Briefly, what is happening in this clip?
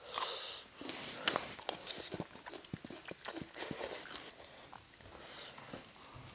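Two people eating close to the microphone: biting and chewing noodle salad and raw radish.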